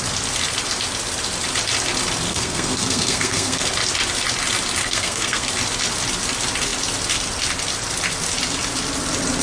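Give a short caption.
Heavy rain falling: a steady, dense hiss of drops, with individual drop hits ticking through it.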